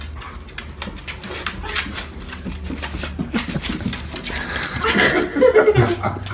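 A dog's claws clicking and scrabbling on a hardwood floor as it spins round chasing its tail, with a louder vocal sound about four and a half to five and a half seconds in.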